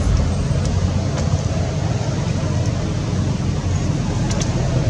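Steady low rumbling background noise, with a few faint clicks about four seconds in.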